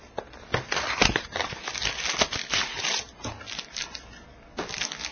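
Foil trading-card pack wrappers crinkling and tearing as packs are opened: a quick run of sharp crackles, with a short lull near the end.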